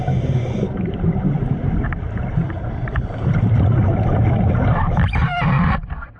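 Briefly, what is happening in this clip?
Scuba diver breathing through a regulator underwater.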